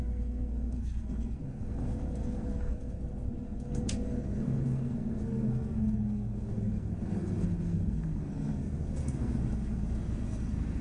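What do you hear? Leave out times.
City bus heard from inside the cabin while moving: a steady low engine rumble whose pitch rises and falls as the bus changes speed.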